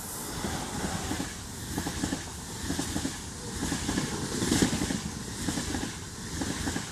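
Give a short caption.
Train horn sounding one short blast.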